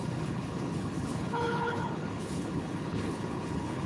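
Steady outdoor background rumble, with a brief steady pitched tone lasting under half a second about one and a half seconds in, and a single sharp click about three seconds in.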